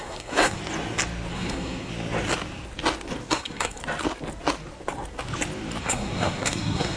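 Close-miked biting and chewing of a soft brown-bread sandwich, with irregular sharp mouth clicks and smacks; a fresh bite is taken at the start and again near the end.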